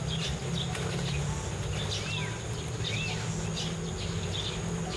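Small birds chirping outdoors: repeated short chirps and a few brief arched whistled notes, over a steady high tone and a low hum.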